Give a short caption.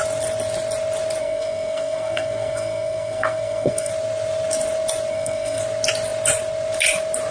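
Close-miked irregular soft clicks and crackles, a few sharper than the rest, over a steady high electrical whine from the recording chain.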